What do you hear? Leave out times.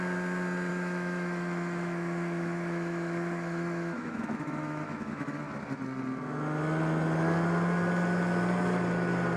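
1974 John Deere 300 snowmobile's two-stroke engine running under way.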